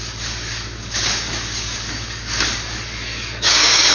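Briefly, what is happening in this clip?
Forced breaths drawn through an O2 Trainer handheld breathing-muscle trainer, the air rushing through its resistance mouthpiece. A few short, softer breath sounds come first.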